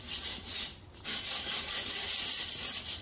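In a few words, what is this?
shop vacuum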